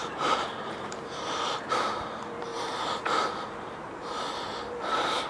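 Breathing close to the microphone: a series of short, airy puffs, about one a second.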